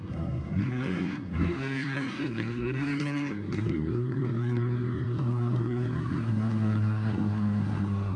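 Batman monster truck's engine revving in several quick rising-and-falling blips, then held at a high steady rev for a few seconds before easing off near the end.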